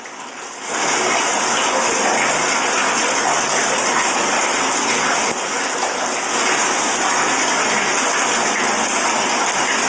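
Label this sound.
running water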